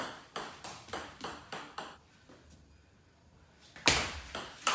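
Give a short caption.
A table tennis ball being played.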